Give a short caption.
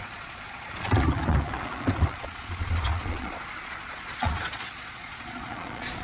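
Automated side-loader garbage truck emptying a compost cart: the lifting arm shakes and bangs the cart against the hopper.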